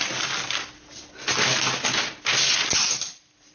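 A large sheet of pattern paper being slid and shifted across a table: rustling in three bouts, with a sharp tap about two and a half seconds in.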